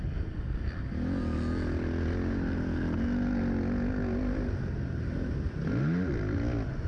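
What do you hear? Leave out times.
Racing quad ATV's engine revving up and down as it accelerates out of corners and backs off into them, heard from the quad itself.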